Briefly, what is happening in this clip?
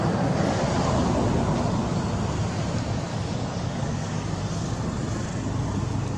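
Road traffic noise with indistinct voices mixed in, a steady rumble that slowly fades.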